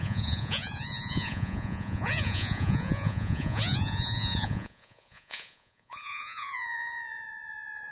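A black kitten mewing about four times in quick, high-pitched calls over a low rumble. After a cut, an adult cat gives one long drawn-out meow of about two and a half seconds, its pitch sinking slightly toward the end.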